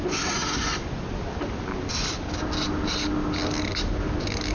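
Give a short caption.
The small clockwork wind-up motor of a plastic 3D-puzzle panda toy whirring as its gears run.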